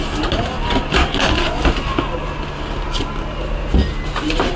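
Cardboard box handled on a tabletop: two knocks about a second in, small rubbing clicks, and a thump at about four seconds as it is stood on the table, over a low steady hum.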